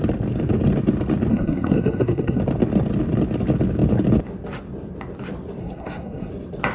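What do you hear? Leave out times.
A chef's knife chopping pickles on a plastic cutting board.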